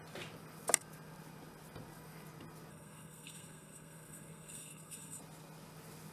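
Hands patting and handling dough on a wooden cutting board, with a sharp knock about half a second in, then soft rubbing as a wooden rolling pin starts rolling over the dough. A low steady hum runs underneath.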